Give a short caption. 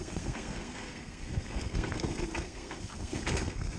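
Mountain bike descending a dirt trail at speed: wind buffeting the microphone over the rumble of knobby tyres on dirt and loose stones, with frequent sharp rattles and clicks from the bike as it runs over rough ground.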